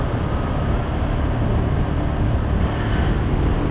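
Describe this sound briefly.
Steady wind rumble on the microphone over a vehicle engine running at cruising speed on a road ride.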